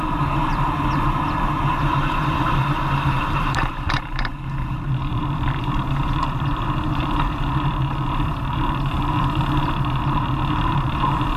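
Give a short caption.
Wind rushing over the microphone of a handlebar-mounted action camera on a moving road bike, mixed with tyre and road noise. A few brief knocks come from bumps in the road.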